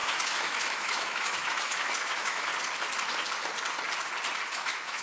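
Audience applauding steadily: many hands clapping together in a dense patter.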